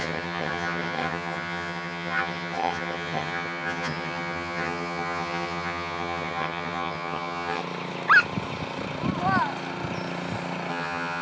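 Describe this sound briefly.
A steady low mechanical hum, like a distant engine, runs throughout.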